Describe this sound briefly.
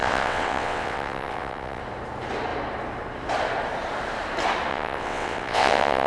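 Ice hockey play around the goal: skate blades scraping and carving on the ice and sticks clattering.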